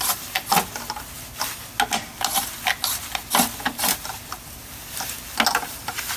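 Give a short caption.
Plastic hubcap nuts being hand-tightened onto a car wheel: irregular light clicks and ticks of plastic turning under a gloved hand.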